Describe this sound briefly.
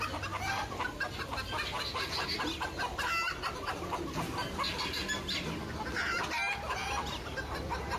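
Chickens clucking in a mixed flock of fowl, with repeated louder calls over a busy background of bird noise.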